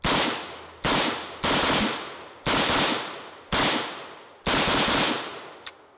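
Molot VEPR semi-automatic rifle in 5.45x39 firing a string of single shots, roughly one a second, each followed by a decaying ring. A lighter sharp click comes about five and a half seconds in.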